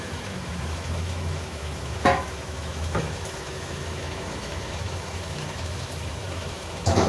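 Thick carrot halwa sizzling faintly in a nonstick wok, stirred with a slotted metal spoon that knocks against the pan about two seconds in, once more a second later, and again near the end. A low steady hum runs underneath.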